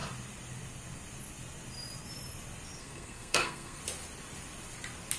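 A handful of short, faint clicks and taps, the sharpest about three seconds in, over a low steady hum.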